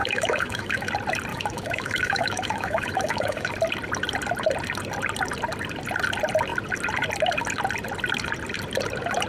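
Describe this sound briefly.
Shallow flowing water trickling and babbling steadily, with many small bubbling plinks and no pause.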